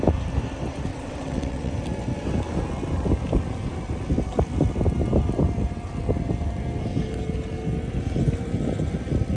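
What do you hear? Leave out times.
Wind buffeting a camera microphone on a moving bicycle, with a steady hum from the bike that drifts slightly in pitch.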